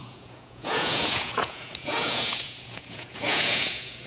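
Cloth rubbing and scraping against the recording phone's microphone as it is handled, in three rustling bursts, with a sharp click about one and a half seconds in.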